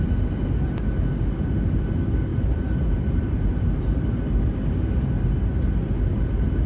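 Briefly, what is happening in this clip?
Steady cabin noise inside a jet airliner in flight, heard from a window seat beside the wing-mounted turbofan engine. It is a loud, even low rumble with a steady high engine whine on top.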